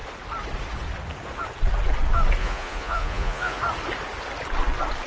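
A flock of waterfowl calling repeatedly: a dozen or so short calls, each rising and falling. Heavy low rumbles buffet the microphone about one and a half seconds in and again near the end.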